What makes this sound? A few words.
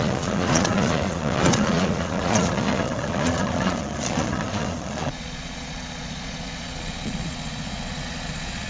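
baler, tractor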